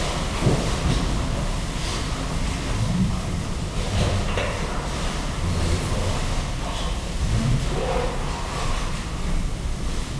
Lewins Ln, Berwick-upon-Tweed, UK - inside the church of St Mary the Virgin ...
inside the church of St Mary the Virgin ... Lindisfarne ... lavalier mics clipped to sandwich box ... background noise ...